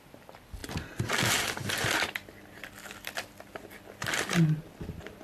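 Paper food wrapper crinkling in a few short bursts, with a brief low hum in the middle.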